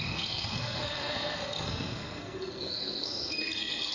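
Basketball shoes squeaking on the gym floor during play: many short, high squeaks one after another over low thuds of feet and ball, with the echo of a large hall.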